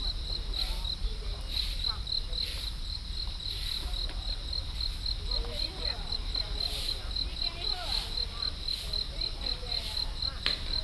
Tamsui District, New Taipei City - Sound of insects
Sound of insects, Next to the golf course, Rainy Day, Aircraft flying through
New Taipei City, Taiwan, 24 May 2015, 09:09